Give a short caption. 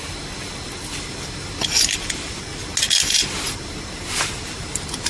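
Small metal parts clicking against a thin titanium lid as a little bolt, metal strip and nut are fitted by hand into its pressure-adjusting hole.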